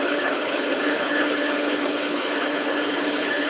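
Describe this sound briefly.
Hydraulic pump of a 1/14-scale RC Cat 374 excavator, a steady electric-motor whine with a hiss of oil flow, dipping slightly in pitch now and then as the grab and arm take load lifting a model shipping container.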